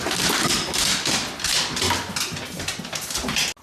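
A Great Dane's claws clicking and tapping on a hardwood floor as it walks about: a run of irregular clicks.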